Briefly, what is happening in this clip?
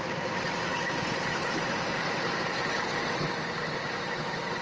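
Diesel-driven truck refrigeration unit running steadily.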